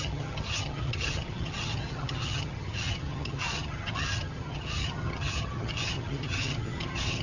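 A julienne peeler scraping down a cucumber, cutting it into thin strips, in quick repeated rasping strokes, about two to three a second.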